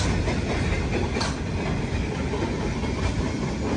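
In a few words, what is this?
freight train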